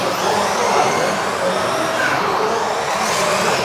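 Several electric RC off-road buggies racing in a sports hall, their motors whining and rising and falling in pitch as they speed up and slow down.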